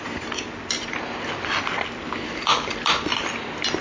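Knife and fork clinking and scraping on a plate while cutting through a potato farl topped with fried egg. Scattered light clinks come first, then three sharper clinks in the second half.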